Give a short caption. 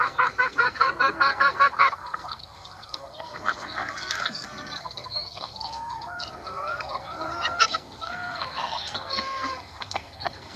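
A flock of free-range chickens clucking and calling, overlapping calls throughout.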